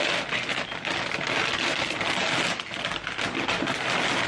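Gift-wrapping paper crinkling and tearing as a present is unwrapped by hand, a dense run of crackles and rustles.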